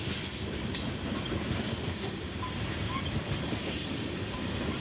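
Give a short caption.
Freight train cars (covered hoppers and tank cars) rolling past: a loud, steady rumble of steel wheels on the rails, with clickety-clack over the rail joints.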